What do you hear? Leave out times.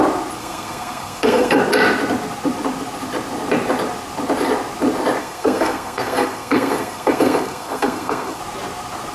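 Metal centre rod of an Arsegan EasyBrew 30 being screwed by hand into a perforated metal false-bottom plate.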